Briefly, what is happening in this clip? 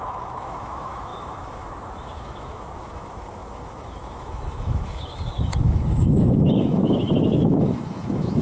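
Steady faint outdoor background.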